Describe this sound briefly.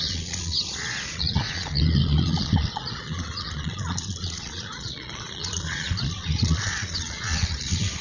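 A flock of domestic ducks calling, mixed with many short high chirps and calls.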